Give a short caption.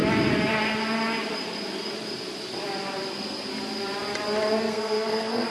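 Rally car engine heard at a distance and out of sight, revving up and dropping back again and again as it shifts gears and brakes along the stage.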